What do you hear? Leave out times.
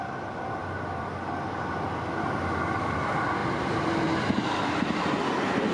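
Japanese railway level-crossing bell ringing in a steady, rapid repeating ding, while a train approaches and passes over the crossing with a rising rush of wheel and running noise.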